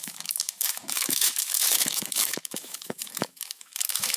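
Foil wrapper of a Yu-Gi-Oh booster pack crinkling in crackly bursts as it is handled and torn open, with a brief lull near the end.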